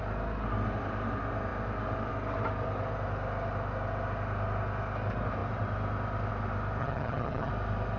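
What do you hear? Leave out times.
Engine and hydraulics of a Kellfri towable backhoe running steadily under digging work, heard from inside its cab, with an even low engine hum and higher running tones that hardly change.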